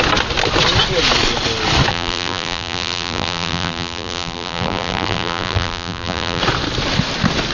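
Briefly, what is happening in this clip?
Plastic bags and paper rustling and crinkling as gloved hands rummage through rubbish in a dumpster, with scattered sharp crackles.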